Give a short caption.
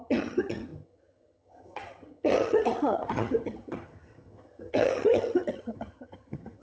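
A woman coughing in three bouts.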